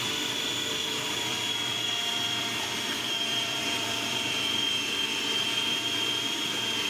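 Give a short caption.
Usha food processor motor running steadily while kneading maida dough in its bowl, with a high whine that drifts slowly lower in pitch.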